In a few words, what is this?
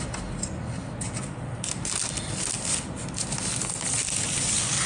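plastic bag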